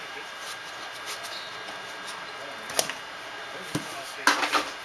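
A cardboard trading-card box being handled: two light knocks in the middle and a short rustle about four and a half seconds in.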